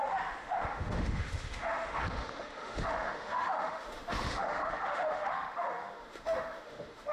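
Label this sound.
dog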